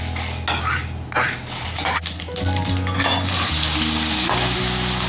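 A steel ladle scrapes and stirs dal and dried red chillies roasting in a stainless steel kadai, in quick separate strokes. About three and a half seconds in, chopped onions go into hot oil and sizzle with a steady hiss.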